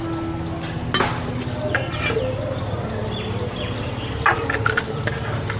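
Steel spatula scraping and knocking against a steel karai as thick dal is stirred and then scraped out into a steel pot, with a few sharp clanks, the loudest about four seconds in.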